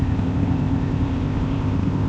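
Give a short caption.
ATV engine running under throttle, its pitch rising and falling as the throttle changes.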